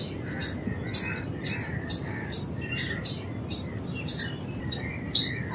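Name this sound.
squirrel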